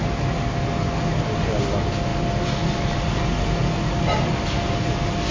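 Steady drone of ventilation fans, with a thin steady whine over a low rumble, and a short hiss near the end.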